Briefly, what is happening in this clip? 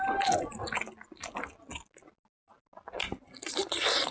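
Close-up chewing and biting of a mouthful of rice and pork, with wet mouth noises. It comes in several bursts.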